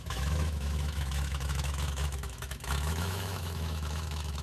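Car engine revved hard twice as the car pulls out, each rev lasting about two seconds, with a deep, loud exhaust note.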